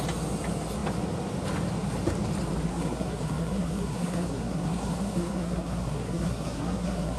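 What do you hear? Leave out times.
JCB backhoe loader's diesel engine running steadily while the backhoe arm digs soil and rock. A few short sharp knocks of the bucket and arm are heard.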